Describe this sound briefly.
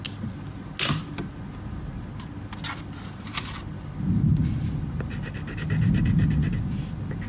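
Small plastic clicks and taps as crayons are handled and one is taken from a plastic crayon case.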